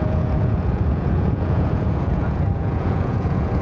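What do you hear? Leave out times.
A moving car's road and wind noise: a loud, steady rush with heavy low buffeting on the microphone, as from a window open to the road.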